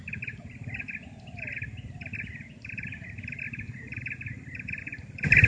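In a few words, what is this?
insect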